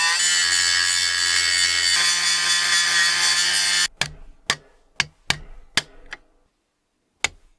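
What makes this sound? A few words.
rotary tool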